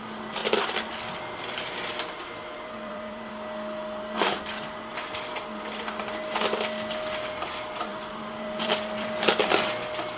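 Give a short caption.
A Bissell upright vacuum runs over a thick shag rug with a steady hum.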